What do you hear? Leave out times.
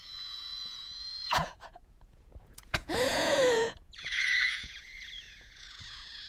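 A woman's exaggerated, high-pitched mock wailing, in three drawn-out bouts.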